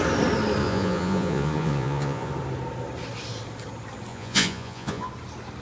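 An automated immersion parts washer's motor winding down, its hum falling in pitch and fading over the first few seconds. Two sharp clicks follow near the end.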